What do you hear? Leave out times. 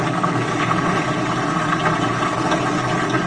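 A steady, unchanging machine hum with a whir, holding level throughout without rhythm or pitch change.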